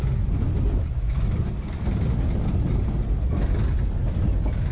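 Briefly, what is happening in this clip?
Open-sided safari canter truck driving along a rough, stony dirt track.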